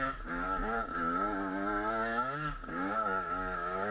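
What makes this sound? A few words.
dirt bike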